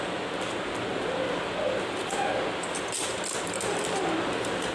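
Scissors snipping into the aluminium foil over a kulfi cup: a few sharp snips and foil crinkles, most of them around the middle, over a steady background hiss.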